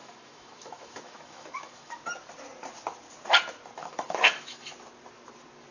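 Chinese Crested puppies at play: a short whine, then two sharp yips about three and four seconds in, over light scattered clicks.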